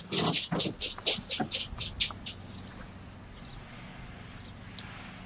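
A rapid, regular run of short scratchy clicks, about three a second, from a Zebco spincast rod and reel being handled. The clicks stop about two seconds in, leaving faint background.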